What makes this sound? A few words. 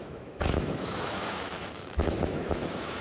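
firework cake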